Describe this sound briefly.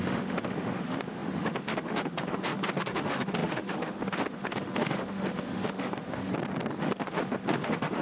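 Zodiac's outboard engine running at speed with a steady low hum, under heavy wind buffeting on the microphone and rushing water.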